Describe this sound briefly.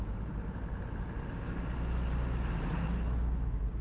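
Car driving through town traffic: steady engine and tyre-on-road noise that swells several times.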